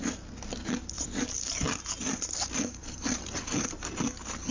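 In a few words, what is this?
freezer frost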